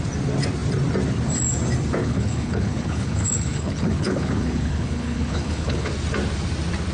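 Toy tracked dump truck running as it crawls through sand: a steady low motor hum with scattered clicks from the tracks and gears.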